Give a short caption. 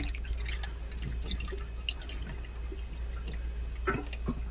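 Coolant poured through a funnel into the filler neck of a Yanmar marine diesel's heat exchanger, with irregular trickling and dripping. The heat exchanger had run dry and is being topped up.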